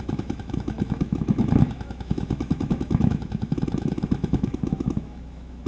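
Paintball markers firing in rapid strings of sharp pops, about ten or more shots a second, with short gaps between bursts; the firing thins out near the end.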